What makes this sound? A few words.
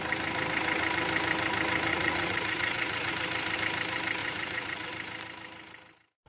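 engine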